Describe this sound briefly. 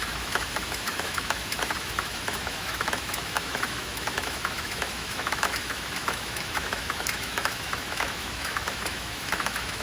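Steady summer rain falling, a continuous hiss with a dense patter of individual drops striking close by.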